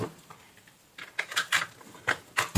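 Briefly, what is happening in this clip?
Irregular light plastic clicks and knocks from a hair dryer's plastic housing halves being handled and fitted together.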